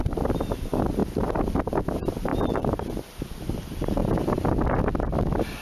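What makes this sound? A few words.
wind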